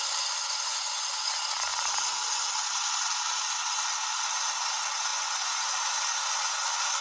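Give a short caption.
Simulated twin Rolls-Royce Merlin engine sound of a de Havilland Mosquito running, played through the small speaker of a scale model's sound module.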